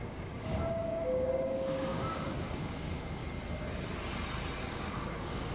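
New York City subway train running through a station, a steady low rumble with short whining tones about a half and one and a half seconds in.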